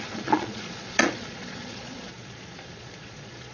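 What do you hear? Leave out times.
Wooden spatula stirring and scraping dry Bombay duck, onion, potato, tomato and green chillies in a hot oiled pan, over a sizzle of frying.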